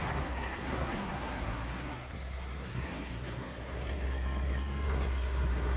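Off-road 4x4 pickup engine pulling under load on a climb, a deep steady drone that grows louder about three and a half seconds in.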